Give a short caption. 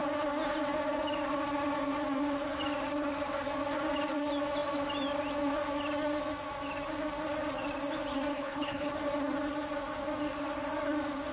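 Honeybees buzzing in a steady, continuous drone, with a high pulsing trill running above it.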